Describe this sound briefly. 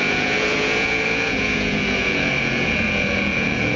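Onboard sound of an SK Modified race car's small-block V8 at racing speed, its pitch rising and falling repeatedly as it accelerates out of the turns and lifts into them.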